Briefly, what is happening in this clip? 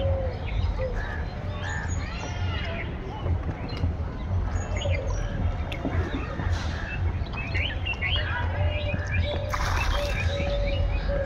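Several birds chirping and calling, with many short chirps, over a steady low rumble.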